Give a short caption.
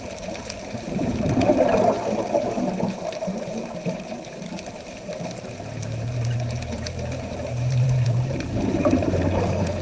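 Scuba divers' exhaled bubbles heard underwater.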